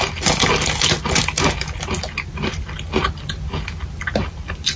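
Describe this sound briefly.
Vegemite-flavoured Goldfish crackers being chewed.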